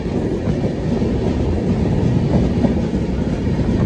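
Passenger train running along the track: a steady, loud rumble of wheels on the rails.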